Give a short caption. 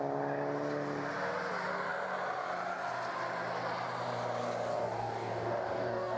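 Cars being driven hard on a race circuit: engines pulling under acceleration with the pitch climbing and stepping down at gearchanges, the sound changing abruptly a couple of times as one passing car gives way to the next.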